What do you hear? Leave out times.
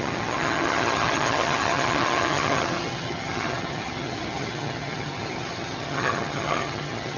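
Milltronics VM24 CNC vertical machining center running a program on dry run.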